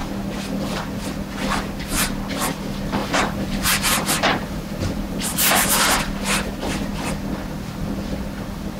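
Paintbrush strokes on a large stretched canvas: a run of short, scratchy swishes, coming thickest around the middle, over a faint steady hum.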